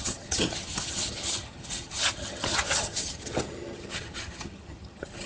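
Baseball trading cards being handled on a tabletop: a run of short papery swishes and taps as cards are slid and set down on the piles, thinning out near the end.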